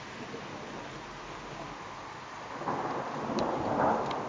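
Thunder rumbling over steady rain; the rumble swells about three seconds in, loudest around four seconds, then eases.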